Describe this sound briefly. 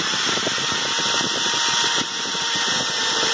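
Corded electric drill boring holes through a wall cabinet's base panel at marked spots, into the support blocks behind it. It makes two long runs, the motor's pitch sagging and recovering as the bit bites, with short stop-start bursts of the drill in between.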